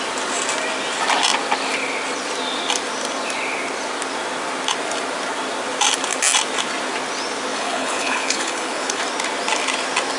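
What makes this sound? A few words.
cable tie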